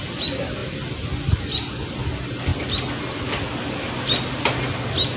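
A bird's short high chirps, each dropping slightly in pitch, repeated about once a second, with a few faint clicks in between.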